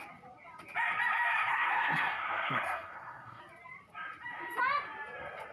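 A rooster crowing once, a single long call of about two seconds starting about half a second in.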